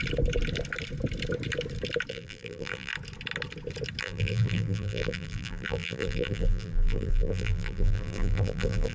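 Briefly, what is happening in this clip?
Muffled underwater sound picked up by a GoPro lowered beneath a pier.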